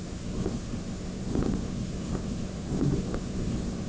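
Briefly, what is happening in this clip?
A longhaired domestic cat purring steadily.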